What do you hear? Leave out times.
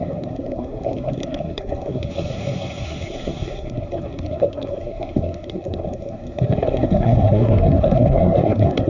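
Scuba diver breathing through a regulator, heard underwater.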